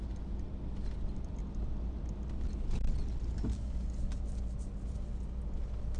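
Lorry's diesel engine running at a steady cruise with road noise, heard from inside the cab as a continuous low drone, with a few faint rattles.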